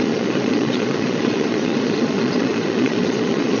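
Hot water poured in a steady stream from a stainless drip kettle onto coffee grounds in a paper drip filter, with the brew running down into the glass jug below: a steady, low-pitched watery noise.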